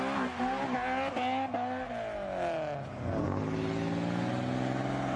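Car engine revving hard while the car spins doughnuts, with tyre squeal underneath. For about two seconds the revs jump up and down in quick bursts, then fall away and climb steadily again, until the sound cuts off suddenly near the end.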